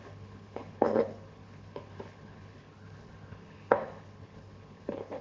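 Knife slicing soaked mushrooms on a plastic cutting board: a handful of irregular knocks of the blade on the board, the loudest about halfway through, over a steady low hum.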